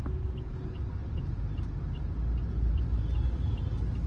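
Inside the cabin of an MG Hector with its 1.5-litre turbo-petrol engine, driving slowly: a steady low engine and road rumble. Over it the turn indicator ticks lightly, about two to three times a second, as the car turns.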